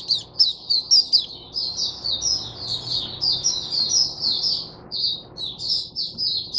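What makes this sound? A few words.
white-eye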